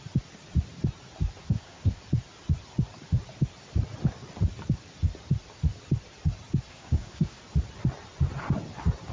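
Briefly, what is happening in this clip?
A woman's heartbeat heard close at the chest: a steady, even run of low thuds that goes on without a break.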